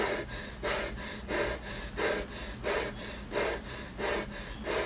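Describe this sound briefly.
A man panting hard, out of breath from an all-out Tabata rowing workout.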